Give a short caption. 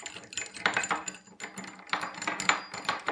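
Rapid metallic clicking and rattling as the bolts of a homemade wooden clamping jig are tightened from underneath.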